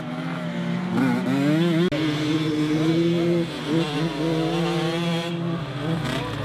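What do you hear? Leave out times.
Small two-stroke moped (Mofa) engines revving through a muddy off-road course, pitch climbing and dropping as the riders open and close the throttle.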